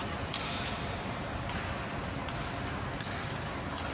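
Honor guard rifle drill: sharp clacks of hands slapping and catching rifles as they are spun, about six separate strikes spaced unevenly, over a steady background hiss of the hall.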